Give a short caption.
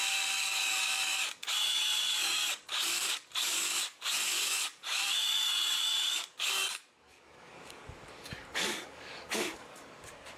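Electric drill running steadily, boring a pin hole down through the cracked cast-iron deck of a Willys L-head engine block, the first step of a Lock-N-Stitch crack repair.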